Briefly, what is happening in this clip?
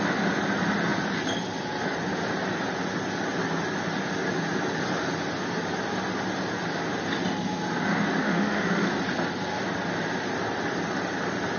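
Carpet-washing machinery running steadily: the electric motor drone of a rug-scrubbing machine and pressure-washer pump, with the hiss of a high-pressure water jet spraying onto the soaked rug. The sound dips briefly a few times.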